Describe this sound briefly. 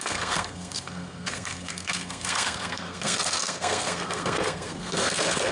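Thin black plastic seedling cell packs being handled and set into a tray: irregular crinkling of the flexible plastic with light clicks and knocks.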